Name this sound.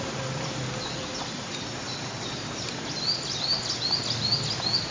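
bird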